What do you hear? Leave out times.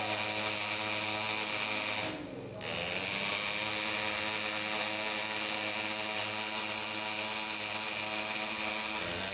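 Pneumatic engraver handpiece driving a graver into a Harley-Davidson engine cover: a steady, pitched machine buzz as the outline is cut.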